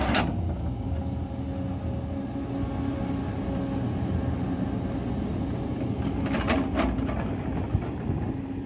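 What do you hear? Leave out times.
JCB tracked excavator's diesel engine running steadily under load while its toothed bucket digs and scrapes into packed soil and stone.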